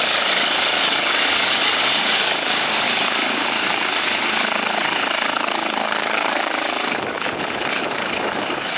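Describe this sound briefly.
Airbus H135 twin-turbine helicopter running on the pad with its rotor turning: a steady high turbine whine over the rotor's noise.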